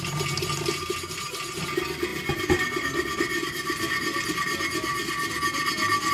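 Brass wire brush scrubbing the inside of a stainless steel pot in fast, steady strokes, scouring off stubborn grime, with tap water trickling into the pot. A short click about two and a half seconds in.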